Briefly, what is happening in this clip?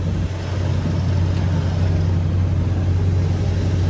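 Car driving with a steady low engine and road drone heard from inside the vehicle, with a noise of rushing air above it.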